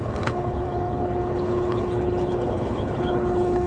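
A steady mechanical hum, one droning tone with its overtone, over a low rumbling background, with a single sharp click about half a second in.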